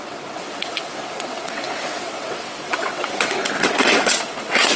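Plastic clicks and clacks from the Sony Mavica FD90's built-in 3.5-inch floppy drive as the disk is ejected and handled. A few faint ticks come first, then a run of louder clacks in the last second and a half.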